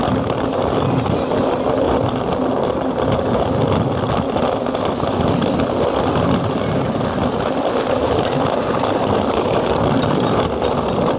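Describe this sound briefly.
Plarail toy train's battery motor running and its wheels rattling along plastic track, heard close up from the camera car riding on the train: a steady rattle with frequent small clicks at the rail joints.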